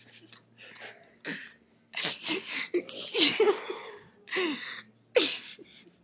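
Young men making loud, breathy nonverbal vocal noises: a run of hissing exhalations, then louder short shouts that fall in pitch, the last near the end.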